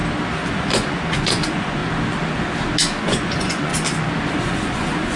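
A few sharp clicks and crinkles as a cardboard gift box and its wrapping are handled, over a steady low hum.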